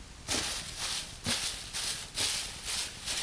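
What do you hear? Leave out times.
Dry leaves rustling as a gloved hand scatters them over a worm bin, in a series of soft, uneven strokes.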